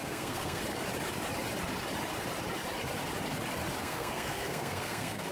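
Steady rushing noise of open river water flowing around a spinning ice disc.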